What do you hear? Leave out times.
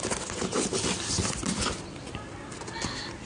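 Fingernail scratching and picking at the seal sticker on a cardboard earbuds box to peel it off: a string of short, irregular scratches and clicks.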